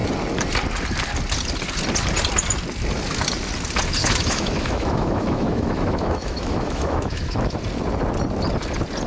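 Downhill mountain bike ridden fast down a rocky dirt trail: wind rushing over the bike-mounted camera's microphone, with tyre noise and the bike's chain and frame rattling over rocks and roots. The rattling is busiest in the first half, then settles into a steadier rush of wind and tyres on smoother dirt.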